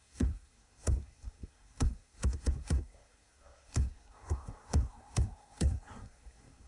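Keys being typed on a laptop keyboard, heard as loud, sharp knocks: about fifteen keystrokes in irregular quick runs with short pauses, stopping about five and a half seconds in.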